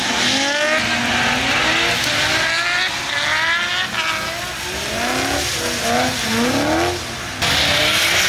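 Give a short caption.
Drift cars' engines revving, rising and falling in pitch again and again, with some tyre squeal.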